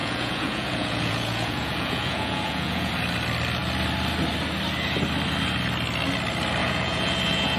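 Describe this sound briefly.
Diesel farm tractor engines running hard under heavy load, hauling high-piled sugarcane trolleys. The engine note steps to a different pitch several times.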